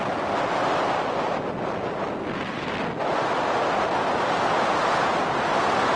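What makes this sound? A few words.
wind noise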